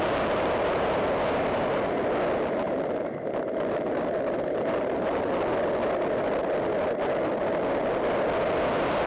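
2009 Honda Civic Si being driven hard: a loud, steady rush of engine and wind noise, with a brief dip in level about three seconds in.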